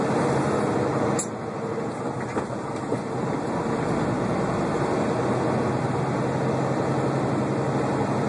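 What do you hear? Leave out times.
Semi-truck cab interior noise while driving: a steady diesel engine rumble mixed with road noise.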